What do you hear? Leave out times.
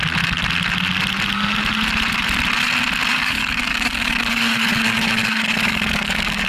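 Onboard sound of a Suzuki GS1200SS's inline-four engine under way on track, its pitch climbing slowly and easing back a few times, under a loud steady rush of wind over the bike.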